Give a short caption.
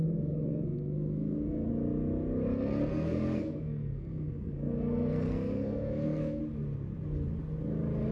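2019 Ford Mustang GT's 5.0-litre Coyote V8 through a muffler-delete exhaust with an X-pipe, heard from inside the cabin as the car accelerates hard.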